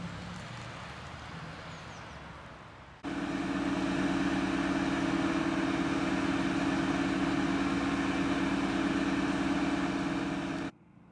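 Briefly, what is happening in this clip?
A fire engine on an emergency run drives past.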